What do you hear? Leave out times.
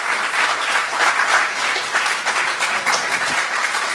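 Audience applauding.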